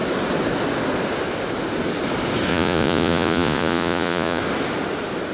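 Caspian Sea surf: small waves breaking and washing up a sandy beach in a steady rush, with wind blowing across.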